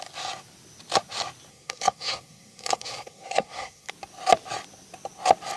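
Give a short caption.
Steel cleaver chopping onion on a wooden cutting board.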